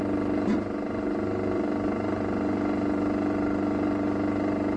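Belt-driven SIP F2820 floor-standing pillar drill running steadily at speed, its motor and belt drive giving a constant hum while the annular cutter spins free above the work, not yet cutting. A single sharp click comes about two-thirds of a second in.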